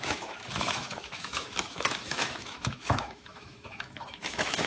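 Wrapping paper crinkling and rustling as hands pull it back from potted orchid plants, in short irregular crackles, with a soft knock or two about three seconds in.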